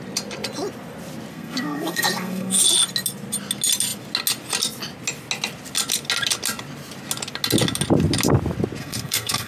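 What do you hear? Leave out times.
Irregular metallic clicks and clinks of a hand wrench working the lug nuts onto a car wheel's studs.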